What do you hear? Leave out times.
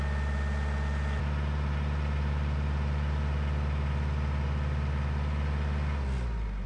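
Compact tractor engine idling steadily.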